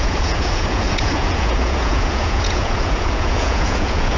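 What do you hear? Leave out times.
Steady rush of water from river rapids, with a low rumble beneath it.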